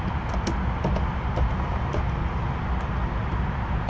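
Slow, sparse typing on a computer keyboard: about eight separate key clicks at irregular intervals, over a steady low background noise.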